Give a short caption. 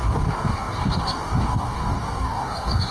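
Wood sandpipers calling: three short runs of quick, high, slightly falling notes, with low rumble and a few dull thuds underneath.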